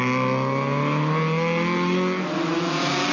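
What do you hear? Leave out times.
Citroen Saxo rally car's engine revving hard, its pitch climbing and falling repeatedly as it accelerates, lifts off and changes gear, with tyres squealing through the tight turns of an asphalt sprint course.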